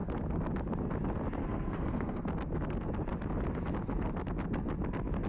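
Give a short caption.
Wind blowing over a handheld phone microphone: a loud, steady rumble with constant crackling.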